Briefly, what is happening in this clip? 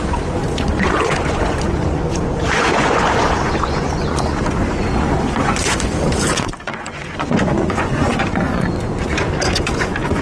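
Canoe being paddled: repeated paddle strokes swishing through the water, with a few sharp knocks and clicks.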